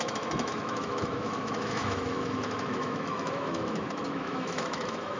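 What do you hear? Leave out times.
Steady running noise of a road vehicle in motion, heard from on board: engine and road rumble with wind rushing past the open window and a faint steady whine.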